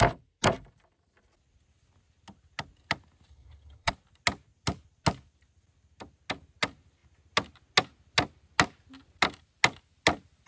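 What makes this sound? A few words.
wood strikes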